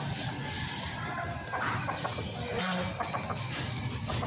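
Domestic white geese calling: one short honk a little before the three-second mark, with a few brief soft clucking calls around it.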